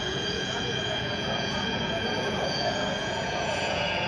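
Delhi Metro train running, heard from inside a car: a steady rumble of wheels on the track with several held high tones over it.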